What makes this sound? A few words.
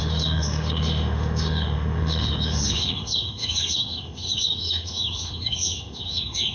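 bird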